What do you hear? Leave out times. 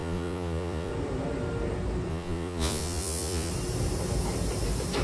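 Hankyu train's double sliding passenger doors closing.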